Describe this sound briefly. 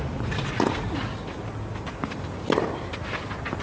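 Tennis rally on a clay court.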